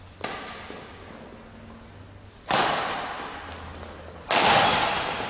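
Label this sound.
badminton racket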